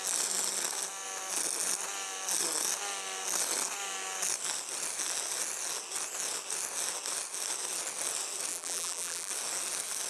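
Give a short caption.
EGO Power+ cordless brush cutter with a line trimmer head, running and cutting thick grass.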